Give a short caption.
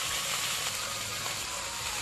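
Cluster beans (guar phali) sizzling and crackling steadily in hot oil in a kadhai as they are stirred.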